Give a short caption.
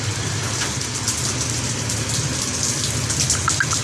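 Steady rain falling on a wet street, over a low steady hum.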